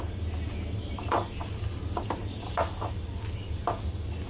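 Hands mixing sliced onions and spices into gram flour in a glass bowl, with about four short, sharp clicks of the hand against the bowl over a steady low hum.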